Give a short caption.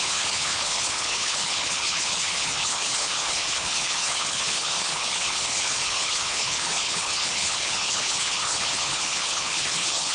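Steady rain falling, an even hiss of rain with no change in level.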